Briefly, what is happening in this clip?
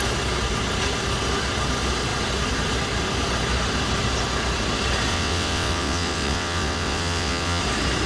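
Steady outdoor city ambience: a continuous low hum of distant road traffic.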